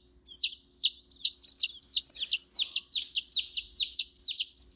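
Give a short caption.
A chick peeping.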